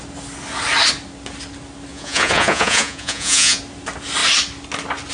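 Sheets of construction paper rustling as they are handled and folded, in about five short swishes.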